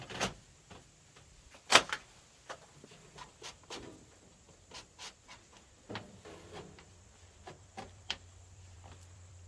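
Scattered knocks and clicks from hands-on building work, the loudest a single sharp knock about one and a half seconds in. A faint low hum comes in about halfway through.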